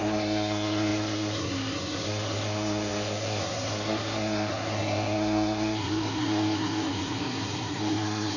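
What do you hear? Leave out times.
Small engine of a handheld paddy-cutting machine, fitted with a water-pump head, running steadily at high speed while it pumps a jet of water out of a pond.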